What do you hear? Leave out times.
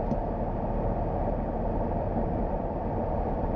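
Steady in-flight cabin noise of a Sting light sport airplane: the Rotax engine and propeller drone together with rushing air.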